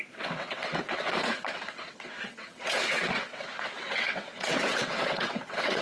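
Crunchy chewing of thin oven-baked crackers, then a foil-lined snack bag crinkling as a hand reaches into it, loudest in two bursts about two and a half and four and a half seconds in.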